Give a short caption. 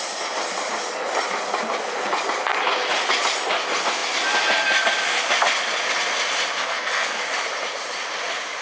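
Freight train of tank wagons hauled by a diesel locomotive passing close by: the locomotive's engine sound builds as it comes near.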